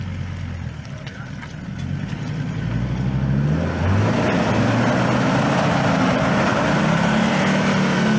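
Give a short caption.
Ford Ranger 4WD's engine revving up and down as it crawls through deep, slippery mud ruts.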